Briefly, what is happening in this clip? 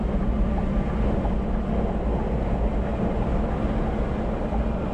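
Bus engine and tyre-on-road rumble heard from inside the bus cruising at highway speed: a steady low drone with a constant hum.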